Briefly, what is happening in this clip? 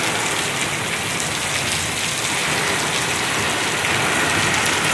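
Torrential rain pouring down hard and steadily, a dense unbroken hiss.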